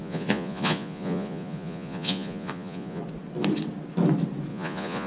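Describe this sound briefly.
Blue painter's tape being pressed and smoothed by hand along the riveted rub rail of an aluminum jon boat: irregular crinkling, rustling and small sharp taps as fingers work the tape against the metal.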